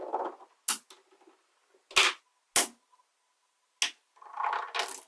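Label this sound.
magnetic balls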